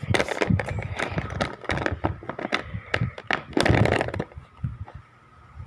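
Wax crayons clicking, clattering and scraping against one another as a hand rummages through a pile of them in a box, with a longer rustle about three and a half seconds in; the handling goes quieter for the last second or so.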